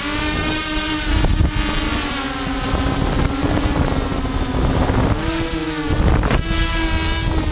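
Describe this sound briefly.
Multicopter's electric motors and propellers humming steadily.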